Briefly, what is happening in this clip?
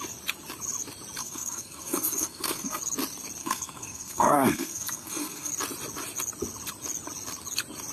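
Eating sounds of crab curry and rice: chewing, lip smacking and small crunches of crab shell.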